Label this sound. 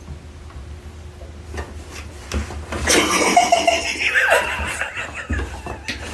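laughter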